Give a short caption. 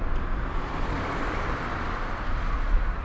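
A car driving past on the road alongside.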